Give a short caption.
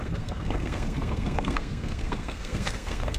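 Wind buffeting the camera microphone, with the rattle and knocks of an electric mountain bike rolling over rocky singletrack.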